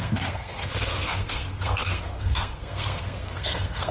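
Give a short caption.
Rottweilers and a puppy chewing hand-fed treats: an irregular string of short, sharp crunching clicks.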